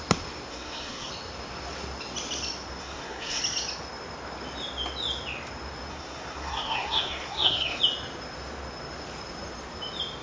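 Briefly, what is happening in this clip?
Birds chirping outdoors in short runs of quick, falling notes, three or four to a run, over a faint steady high-pitched whine.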